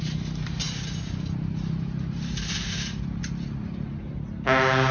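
Steel rebar wire being worked by hand, with metallic scraping and clinking twice over a steady low hum. Near the end a loud steady pitched tone sounds for about half a second.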